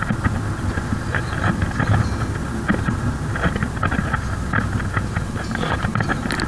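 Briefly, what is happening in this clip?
A car driving, heard from inside the cabin: steady low road and engine noise with irregular sharp clicks and knocks.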